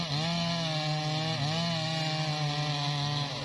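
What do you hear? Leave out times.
Two-stroke Stihl chainsaw at full throttle, cutting through a felled mahogany log. The engine pitch keeps wavering and dipping as the chain loads up in the wood.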